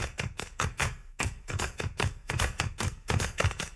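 A rapid, uneven run of sharp taps or clicks, about five or six a second.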